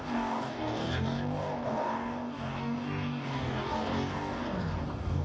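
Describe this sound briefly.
Late-model Ford Mustang doing donuts: the engine revs up and down continuously while the rear tyres spin and skid on the pavement.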